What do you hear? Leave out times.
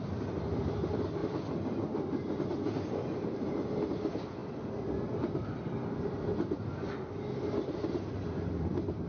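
Double-stack intermodal well cars of a freight train rolling past close by: a steady rumble and clatter of steel wheels on the rails.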